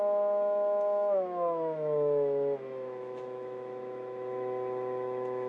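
Low, buzzy audio test tone from a signal generator, used to modulate a CB transceiver during alignment. It holds steady, then drops in pitch about one and a half seconds in and again near the end as the generator's frequency knob is turned down.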